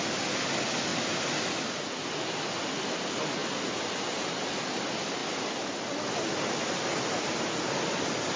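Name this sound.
waterfall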